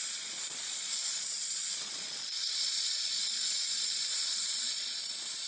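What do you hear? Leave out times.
Handheld steam cleaner's nozzle jetting steam: a loud, steady hiss that does not let up.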